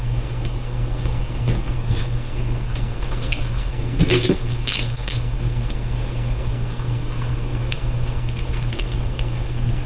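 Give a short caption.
Scattered light clicks and clinks as small metal fishing-reel parts and a utility knife are handled, a few at a time with gaps between, over a steady low hum.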